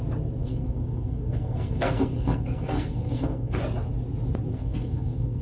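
Rummaging sounds of a heat gun being fetched from storage: scattered knocks and clicks like a cupboard or drawer being handled, loudest a little over one and a half seconds in, over a steady low hum.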